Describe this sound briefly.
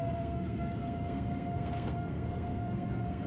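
Boeing 787 Dreamliner's GEnx-1B turbofan engines spooling up, heard from inside the cabin.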